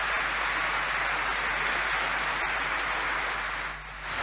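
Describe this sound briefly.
Audience applauding, steady throughout.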